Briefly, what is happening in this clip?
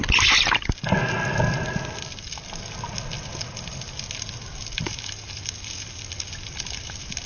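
Underwater sounds picked up by a diver's camera: gurgling and bubbling water.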